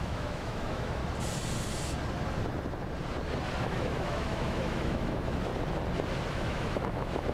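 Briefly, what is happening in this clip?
Wind buffeting the microphone over a steady low rumble and rushing water, the churning propeller wash of a large container ship moving into a canal lock.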